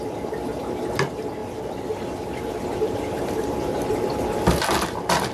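Steady sound of running water, with one click about a second in. Near the end, a paper towel crinkles as it is handled and opened around broken frozen worm ice.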